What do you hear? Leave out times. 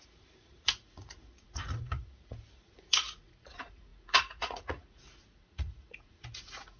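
Hands handling paper and card: intermittent rustling, sliding and short crinkles and taps as a handmade paper journal's pieces are pressed flat and its pages turned.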